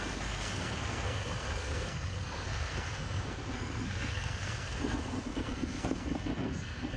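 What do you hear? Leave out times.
Wind buffeting the microphone of a camera mounted on a WASZP sailing dinghy, over the rush of water and spray along the hull as the boat sails.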